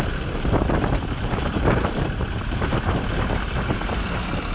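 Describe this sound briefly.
An ARO 4x4 off-road vehicle's engine running as it drives.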